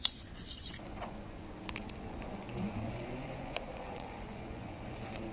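Small plastic toy pieces, a luggage tag and its plastic loop, handled in the fingers: a few faint light clicks over a low steady hum.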